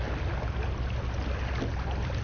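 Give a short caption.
Steady wind noise on the microphone, with water washing against the rocks at the shoreline.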